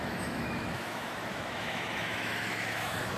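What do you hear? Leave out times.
Steady road traffic noise.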